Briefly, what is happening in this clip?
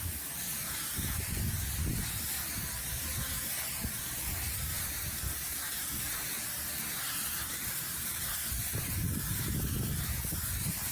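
Cav-Grip 3V adhesive hissing steadily from spray wands fed by pressurized cylinders, as it is sprayed onto a roof deck and membrane.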